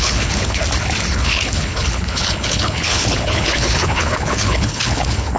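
Young dogs at play: irregular scuffling and rustling with scattered soft clicks.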